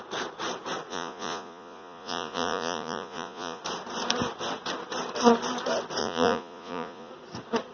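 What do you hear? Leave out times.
Honey bee swarm buzzing, with bees passing close in a quick, uneven run of short buzzes.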